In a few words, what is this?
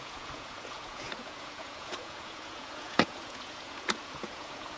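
food handling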